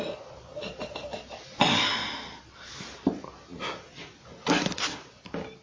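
Handling noise: soft rustles, knocks and clicks as plush toys and the camera are moved about on a cloth-covered table, with a breathy burst about one and a half seconds in.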